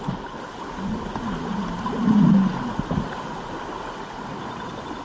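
River current flowing steadily over a shallow, riffled run. About two and a half seconds in, a brief low wavering sound rises over it and is the loudest moment.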